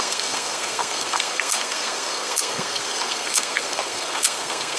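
Matches struck against a rain-soaked matchbox: four short, sharp scratches about a second apart, with a couple of fainter ones between, as he tries again and again to get a light.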